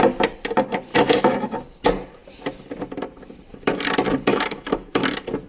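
Socket ratchet clicking in quick runs as a nylock nut is tightened on a pannier mounting bolt: two runs of rapid clicks with a single sharper clack between them.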